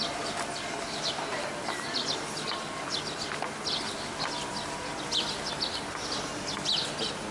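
Birds chirping outdoors: many short, high chirps in quick clusters throughout, with a few sharp clicks scattered among them.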